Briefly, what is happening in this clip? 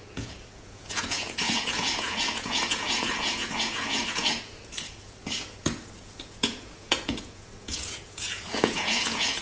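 A metal utensil stirring flour into thick sour-cream cake batter in a mixing bowl, scraping and clinking against the bowl in long stretches with brief pauses.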